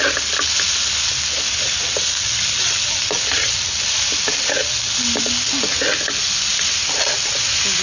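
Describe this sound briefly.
A metal spatula clinks and scrapes against a steel wok as chicken is stirred into fried lemongrass.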